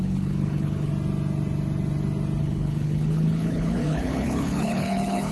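The twin-turbo 1973 Ford XB Falcon's engine heard from inside the cabin, running hard at speed, its pitch climbing about four seconds in.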